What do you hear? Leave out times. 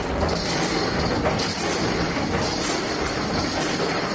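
Trailer-mounted Airman screw air compressor rolled by hand on its wheels: a continuous rumbling, rattling clatter with many small clicks over a low hum.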